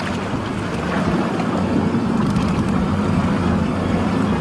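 A boat's engine running steadily, a constant low hum.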